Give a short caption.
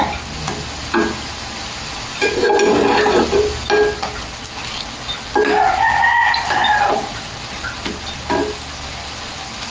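Potato pancakes sizzling in shallow hot oil in a non-stick frying pan, with a slotted spatula clicking, tapping and scraping against the pan as the pancakes are flipped.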